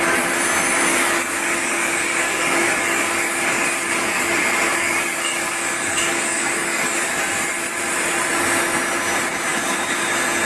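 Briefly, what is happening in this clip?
Vertical milling machine running, its spinning cutter milling a flat on a round blank to form a hexagon nut.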